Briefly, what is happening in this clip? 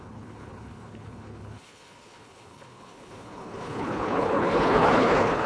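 Steady open-air ambience.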